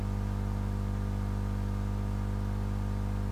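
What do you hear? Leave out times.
Steady electrical hum with a faint hiss, even and unchanging: a mains-type buzz of the recording chain with no other event.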